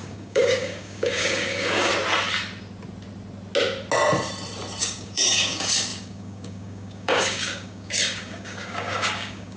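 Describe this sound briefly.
A metal utensil scraping butter out of a mixing bowl and knocking against a stainless steel saucepan, in irregular scrapes with several sharp clinks.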